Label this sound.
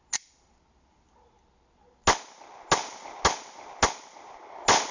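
pistol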